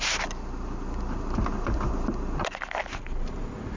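Inside the cabin of a 2011 Caravan converted to a 2.0 common-rail TDI diesel: a low steady rumble from the engine and driveline. A brief hiss comes just after the start, and several sharp clicks and knocks come between about one and a half and three seconds in.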